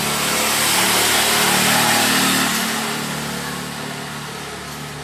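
A motor vehicle passing by: engine and road noise swell to a peak about two seconds in, then fade away.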